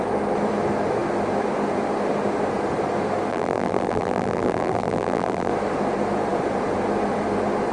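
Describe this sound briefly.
Steady low engine-like hum with hiss, like a vehicle idling, with no distinct events.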